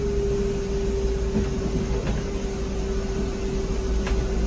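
Cab of a training bus creeping forward on full left steering lock: the engine runs low and steady with a constant whine held on one pitch. A couple of faint ticks come about halfway through and near the end.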